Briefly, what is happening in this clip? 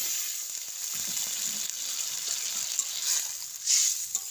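Cauliflower and potato curry with ground spice paste sizzling in a hot kadai just after water has been poured in.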